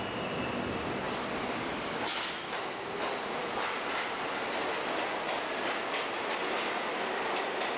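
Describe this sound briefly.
Subway train running through a tunnel, heard from inside a moving car as a steady rumble with a high hum.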